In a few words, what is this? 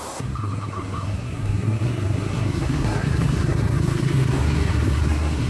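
stream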